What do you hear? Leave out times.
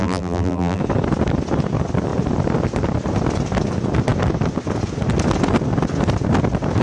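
Loud, steady wind buffeting the microphone over the low rumble of moving vehicles, with frequent short clicks and knocks.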